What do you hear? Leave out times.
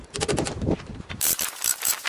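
Power tools in turn on pine planks. Early on there is a quick run of about ten sharp knocks.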